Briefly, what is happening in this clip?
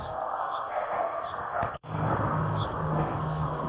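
Outdoor ambience: faint bird chirps over a steady background rush.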